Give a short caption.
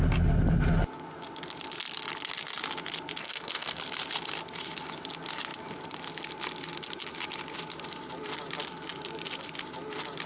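A fishing boat's engine running steadily with a low hum.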